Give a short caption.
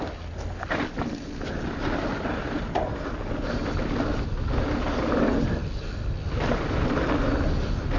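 Mountain bike ridden down a dirt jump line: a steady low rush of wind and tyre noise on dirt, with a knock now and then.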